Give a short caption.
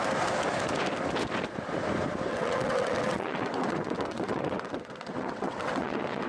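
Gusty wind buffeting the microphone in open country, rising and falling.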